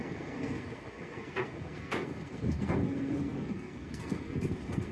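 Network Rail JNA bogie box wagons rolling past at close range: a steady rumble of wheels on rail, with three sharp metallic clanks between about one and a half and three seconds in.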